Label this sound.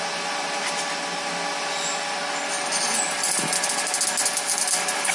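frying oil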